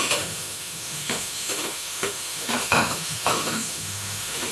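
Chopped tomatoes and shallots sizzling in oil in a metal kadai while a metal spoon stirs them, scraping and knocking against the pan about eight times.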